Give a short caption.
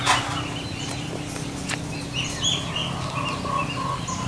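Chickens clucking now and then in the background, while close by a person bites into and chews a crusty baguette sandwich, with scattered short crunching clicks.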